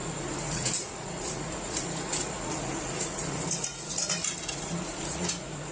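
A hand mixing wet, marinated mushroom pieces in a metal bowl, giving scattered clinks and knocks against the bowl with a quick cluster of them about four seconds in.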